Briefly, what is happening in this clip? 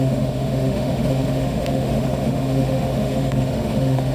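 Fendt combine harvester running steadily while cutting wheat, its engine and threshing gear making a continuous heavy hum.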